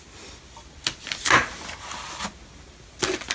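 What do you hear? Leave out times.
Unboxing handling noise.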